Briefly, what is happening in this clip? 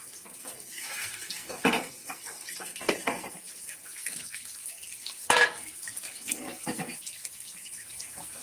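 Water running and splashing into a metal bowl of small raw prawns as they are washed, with a few sharp knocks against the bowl.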